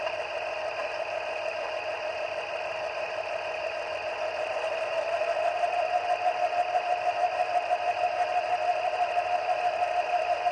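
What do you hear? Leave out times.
Sound decoder of an Artitec H0 NS Plan U model train playing the diesel engine at idle through the model's small loudspeaker.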